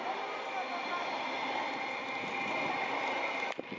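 Indistinct voices over a steady outdoor background noise, broken off by an abrupt cut near the end.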